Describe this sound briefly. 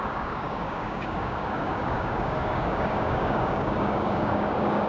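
Diesel locomotive D123, a BR Class 45 'Peak', approaching: a steady engine noise that swells and eases.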